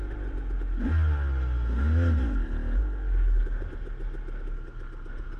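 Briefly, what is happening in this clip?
SmartCarb-equipped KTM dirt bike engine revving up and down again and again under load while climbing a steep, rocky trail, with the clatter and scrape of the bike over rocks.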